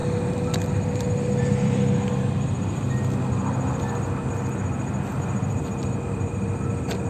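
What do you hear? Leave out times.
Crickets and other night insects chirping steadily, with a steady high hum and a low rumble underneath.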